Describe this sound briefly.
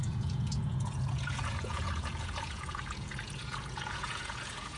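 Used cooking oil pouring and trickling from a plastic jug through a funnel into a fuel filler, with the jug being dipped and refilled in a metal tub, over a steady low rumble.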